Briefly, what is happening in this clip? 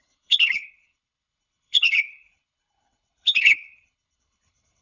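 Sooty-headed bulbul calling.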